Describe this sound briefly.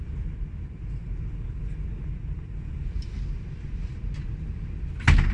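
Steady low rumble heard inside a Class 390 Pendolino electric train as it pulls slowly out of a station.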